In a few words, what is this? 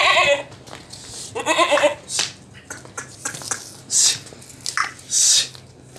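goat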